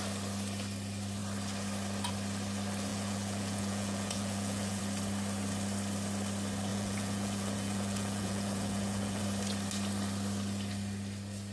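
Tomato and herb sauce sizzling in a stainless steel pot on a gas burner, over a steady low hum, with a few faint clicks; the sizzling dies down a little near the end.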